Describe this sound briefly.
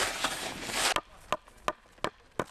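Hatchet chopping into a log.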